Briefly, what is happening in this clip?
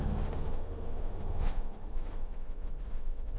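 Motorhome engine and road noise heard from inside the cab.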